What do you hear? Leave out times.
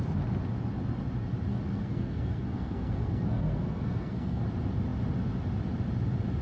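Steady low rumble of road and engine noise heard inside a moving car.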